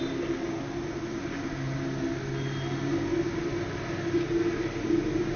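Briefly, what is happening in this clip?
A steady mechanical hum with a strong low drone. Brief thin high tones sound over it a few times.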